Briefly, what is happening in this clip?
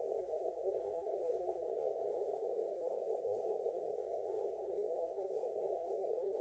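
6-metre amateur radio receiver in CW mode, its hiss narrowed by a 500 Hz filter.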